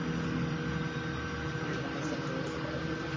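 Steady mechanical hum with several constant tones underneath, and a single sharp click near the end.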